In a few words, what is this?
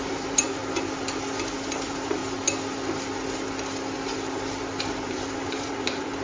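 frying pan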